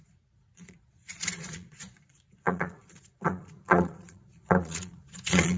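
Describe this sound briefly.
A handful of plastic felt-tip sketch pens handled on paper.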